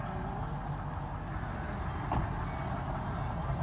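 Steady low rumble of a 2017 Ford F-250 Super Duty running, heard from inside its cab, with a single short knock a little after two seconds in.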